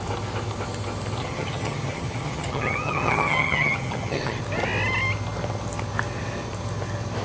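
Newborn Cairn Terrier puppy squealing twice, high thin cries that waver in pitch, the first about two and a half seconds in and lasting about a second, the second shorter a second later. A steady low hum and faint small clicks run underneath.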